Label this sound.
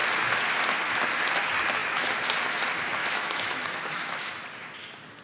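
applause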